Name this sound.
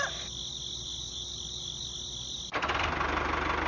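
rooster; toy motor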